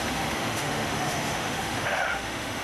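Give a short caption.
Heavy diesel engine running at a steady idle.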